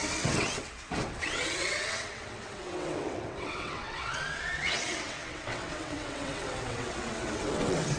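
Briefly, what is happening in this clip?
HPI Savage SS radio-controlled monster truck's small nitro engine revving hard and dropping back over and over as the truck accelerates, jumps and turns, in a concrete underground car park. A few sharp knocks come between the revs.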